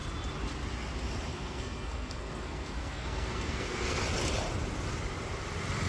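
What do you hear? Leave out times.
Busy city road traffic: the engines of passing cars, vans, trucks and motorbikes running, with horns honking now and then.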